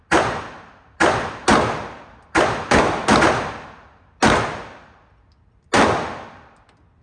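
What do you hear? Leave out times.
Full-size semi-automatic pistol fired about twenty times on an indoor range, each shot a sharp crack with a short echoing tail. A quick string comes first.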